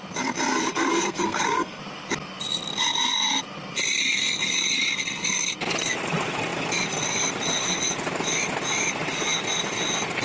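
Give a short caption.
Wood lathe spinning a wooden goblet while a hand-held chisel cuts it, in uneven scraping bursts with a thin high whine at times.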